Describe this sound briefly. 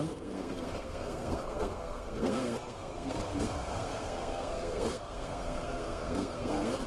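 2020 Yamaha YZ250 single-cylinder two-stroke dirt bike engine being ridden hard, revving up and dropping back again and again, its pitch rising with each burst of throttle.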